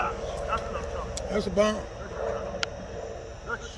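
Men's voices talking and calling out indistinctly, over steady outdoor background rumble and a faint steady hum.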